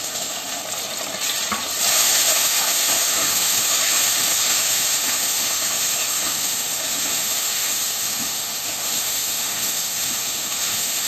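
Chopped tomato, onion and curry leaves sizzling in hot oil in a clay pot while being stirred with a wooden spatula. The sizzle grows louder about one and a half seconds in and then stays steady.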